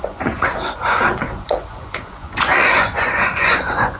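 A man breathing hard through repeated push-ups: several noisy, breathy exhales, the loudest and longest just under three seconds in.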